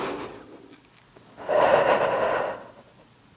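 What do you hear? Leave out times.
A woman breathing hard and audibly under exertion during a floor core exercise.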